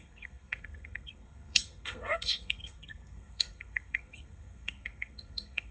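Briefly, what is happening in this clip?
Pet budgerigar chattering: a fast, irregular stream of short chirps, clicks and warbles.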